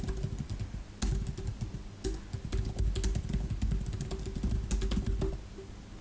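Typing on a computer keyboard: a quick, irregular run of keystrokes that stops about a second before the end, over a steady low hum.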